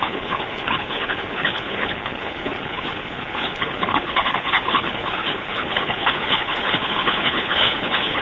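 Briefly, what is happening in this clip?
Dogs panting and sniffing through grass, with small irregular rustles and clicks over a steady hiss.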